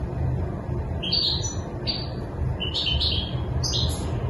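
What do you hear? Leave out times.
Caged European goldfinch of the large 'major' (Siberian) race singing in quick, repeated twittering phrases.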